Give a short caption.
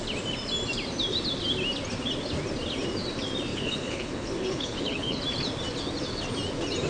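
Wild songbirds chirping and singing throughout, over a steady low murmur.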